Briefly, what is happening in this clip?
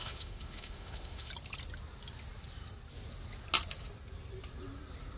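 Muddy water splashing and dripping as live bami eels are caught by hand from a small waterlogged pit and put into a steel plate: scattered small splashes and drips.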